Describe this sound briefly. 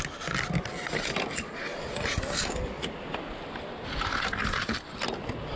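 Climbing safety gear being handled: metal carabiners clicking and clinking, with webbing lanyard slings scraping and rustling against the head-mounted camera.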